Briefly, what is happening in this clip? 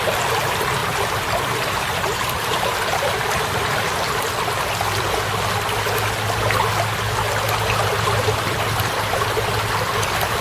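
Small brook in flood after a storm, its muddy floodwater rushing steadily through the channel and over the banks.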